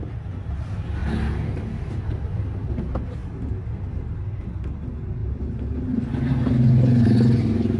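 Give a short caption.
Engine and road noise of a Daihatsu car with a manual gearbox driving slowly, heard from inside the cabin.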